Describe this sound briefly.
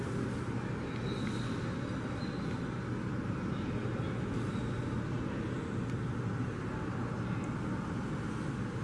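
Steady low rumble of an Airbus A320-family airliner's jet engines as it moves along the runway, muffled through the terminal's window glass.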